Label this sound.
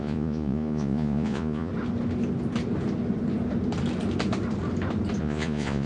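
background rumble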